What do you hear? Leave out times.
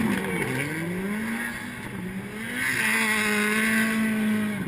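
Rallycross race cars running on the track, engines revving up and dropping again and again through corners and gear changes.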